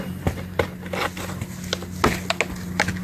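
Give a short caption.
Small fire of dry twigs catching and crackling, with irregular sharp snaps and pops.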